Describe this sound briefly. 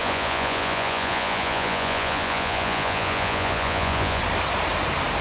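Water rushing over a concrete dam spillway and churning into whitewater below: a loud, steady rush.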